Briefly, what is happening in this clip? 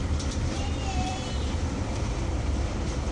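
Scania OmniCity single-deck bus heard from inside its passenger cabin: steady low engine and road rumble while it runs, with a few short rattles.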